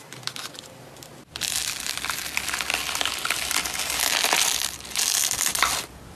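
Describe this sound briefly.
Hands playing with slime. First wet sloshing as dark-blue slime is kneaded in a basin of water.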